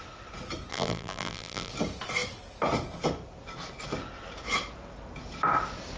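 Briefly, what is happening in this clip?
Loose wooden slats knocking and clacking as they are set down and shifted by hand on a wooden bench frame, being laid out to check their spacing. The knocks come irregularly.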